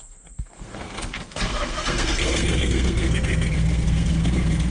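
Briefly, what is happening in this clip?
A few knocks.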